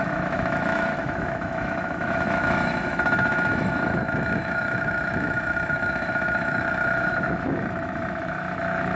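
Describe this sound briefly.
John Deere tracked excavator's diesel engine running.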